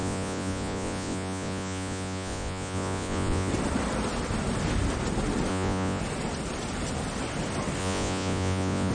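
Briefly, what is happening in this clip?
Rain falling steadily on tree leaves.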